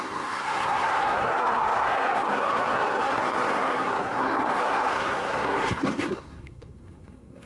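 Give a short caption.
Hand work on a fitted part, prying and handling it to get it out: a scattering of sharp knocks and clicks.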